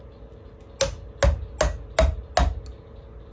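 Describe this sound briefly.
Metal knocks: a regular screwdriver striking the top of a Graco airless-sprayer pump's piston rod, tapping the rod down into the cylinder and packings. There are faint ticks first.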